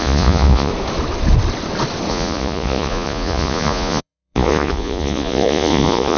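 Wind buffeting the microphone over small waves lapping at a lakeshore, gusting hardest in the first couple of seconds. The sound drops out completely for a moment just after four seconds in, then the wind and water resume.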